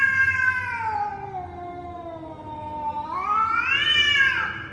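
Two cats caterwauling in an aggressive face-off: a long drawn-out yowl that slides slowly down in pitch, then a second loud yowl that rises and falls near the end.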